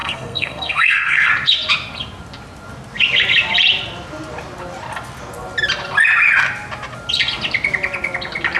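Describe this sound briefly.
Bewick's wrens calling in four bursts of rapid repeated notes.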